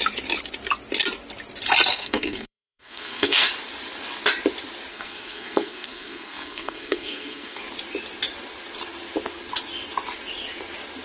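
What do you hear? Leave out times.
A ladle stirring and scraping in a pot of bubbling syrup over a wood fire.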